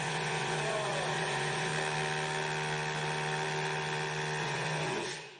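Milwaukee M18 FHP cordless rotary hammer drilling into concrete, running at a steady pitch and winding down near the end as the trigger is let go.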